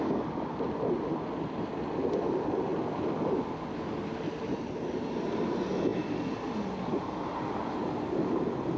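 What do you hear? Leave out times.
Steady rush of road traffic and wind noise during a bicycle ride along a roadside bike lane.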